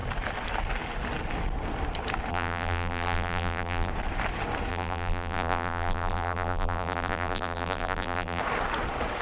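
Mountain bike rolling along a trail: steady tyre noise with frequent small clicks and rattles from the bike, over a low rumble of wind on the microphone.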